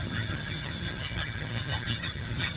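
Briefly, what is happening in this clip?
Freight train of open-top steel wagons rolling past: wheels rumbling and clattering over the rails with a steady high wheel squeal.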